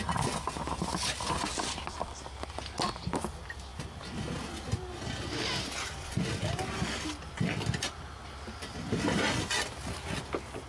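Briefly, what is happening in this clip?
Shovels scraping into loose soil and dropping it into a grave.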